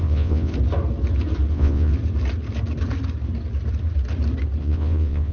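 Gross Gaz 62 E drum wood chipper running under load as its knife drum cuts wood into chips: a steady low drone with rapid, irregular crackling of wood being chipped.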